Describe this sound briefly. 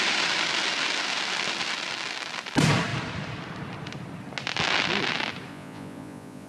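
Aerial fireworks shells bursting overhead.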